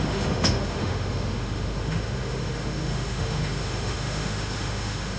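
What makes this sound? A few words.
excavator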